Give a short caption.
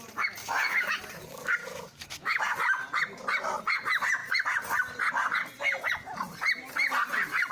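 Small dogs barking angrily in fast, repeated high yaps, with a few short pauses.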